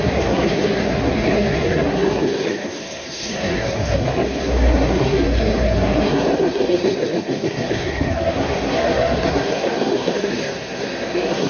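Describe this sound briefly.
Freight train of tank cars rolling past close by: steady steel-wheel-on-rail noise with the clickety-clack of wheels over rail joints.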